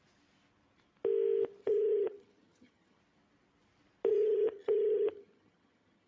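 British telephone ringing tone heard over the phone line: a double ring, two short steady buzzing tones in quick succession, repeating twice about three seconds apart while the call waits to be answered.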